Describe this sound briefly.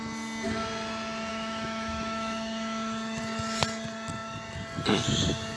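Swing-bridge road barrier warning alarm sounding throughout.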